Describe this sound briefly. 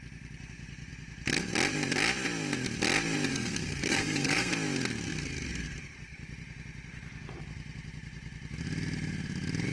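A 2018 Honda Africa Twin's 998 cc parallel-twin engine running through its exhaust with the dB killer removed.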